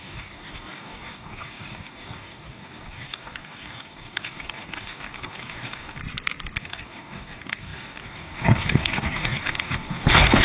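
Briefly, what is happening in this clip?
Mountain bike riding over a dirt forest trail: tyres rolling on dirt and the bike rattling over bumps, with rushing noise.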